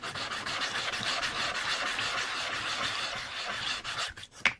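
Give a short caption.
Epoxy resin pendant being wet-sanded by hand on waterproof sandpaper under water.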